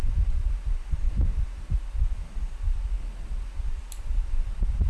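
Low, uneven rumble over a steady hum on the microphone, with a single sharp click about four seconds in.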